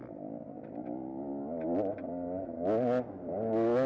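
KTM 250 EXC two-stroke single-cylinder enduro engine revving hard as the bike accelerates up a dirt climb. The pitch rises in steps and dips briefly about three seconds in, then climbs again, louder.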